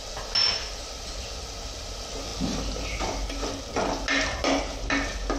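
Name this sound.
spatula stirring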